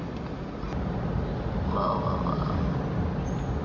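Honda Civic driving in city traffic, heard from inside the cabin as a steady low engine and road rumble that grows a little louder about half a second in. A faint pitched sound rises above it midway.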